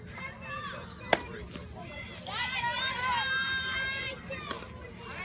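A baseball bat strikes a pitched ball once with a sharp crack about a second in, and then several spectators shout and cheer together for about two seconds.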